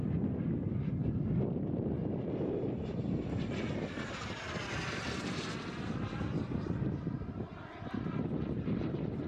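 Whine of a KingTech K-45G2 kerosene turbine on a Mini Avanti S RC jet. It swells to its loudest about four and a half seconds in as the model passes overhead, then fades. Wind rumbles on the microphone all along.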